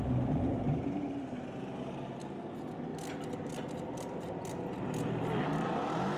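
Mercedes C63 AMG Black Series' bi-turbo V8 with Capristo exhaust pulling away at low speed, its exhaust rumbling, with a quick run of sharp cracks in the middle. Near the end it revs up, rising in pitch and at its loudest, then falls away.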